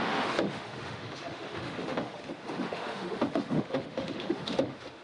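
Wind and water noise on a small boat at sea, with a louder gust in the first half-second and scattered light knocks and clicks throughout, while a heavy overhead fishing reel is cranked in against a hooked fish.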